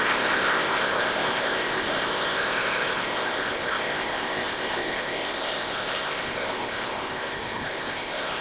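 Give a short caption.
Hand-held hair dryer blowing steadily on wet hair: a continuous rush of air with a faint steady whine underneath. The sound shifts slightly in tone from moment to moment as the dryer is moved.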